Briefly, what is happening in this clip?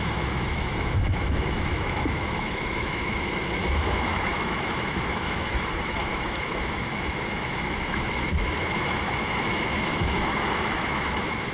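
Whitewater rushing around a kayak running a rapid.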